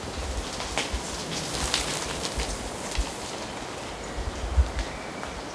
Cyclist in forest
This cyclist happened to ride through during an athmosphere-recording...
field-recording, forest, birds, wind, Cyclist, nature